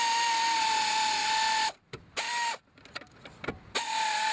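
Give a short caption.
Handheld electric power tool spinning up to fasten the tie rod end into the steering knuckle.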